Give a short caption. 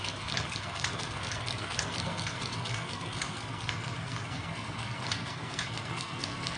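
Homemade magnet-driven reciprocating machine, its DC electric motors turning flywheels and a spring-loaded rocking linkage, running with a fast, even clatter of clicks over a low hum.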